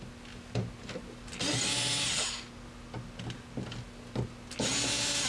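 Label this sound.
electric screwdriver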